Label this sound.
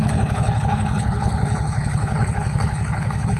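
engine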